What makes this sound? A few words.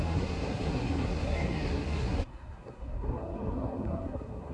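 car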